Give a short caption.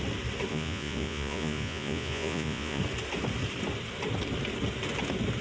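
Heavy monsoon rain pelting the car's windshield and roof, heard from inside the cabin while driving, with a steady low rumble underneath.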